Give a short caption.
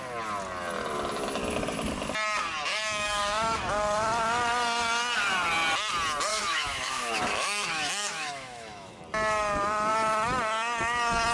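Fifth-scale gas RC truck's Taylor 46 GT two-stroke engine revving up and falling back over and over as the truck is driven hard.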